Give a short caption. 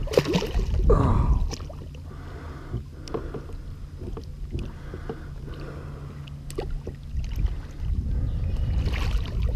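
Water sloshing and splashing against the side of a kayak as a large redfish is held in the water on a lip grip and released, with a few short splashes.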